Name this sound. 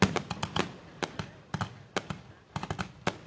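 fireworks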